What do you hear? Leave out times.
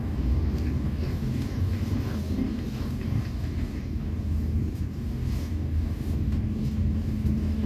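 Cabin sound of a ZiU-682 trolleybus on the move: a steady low rumble of tyres and body on the road.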